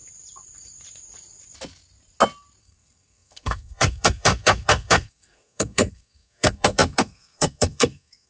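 Insects trill steadily for about two seconds. Then come sharp blows on wood in quick runs of two to eight, about four or five a second, as the slats of a wooden goat barn are fixed in place. Near the end a rough rasping scrape on wood takes over.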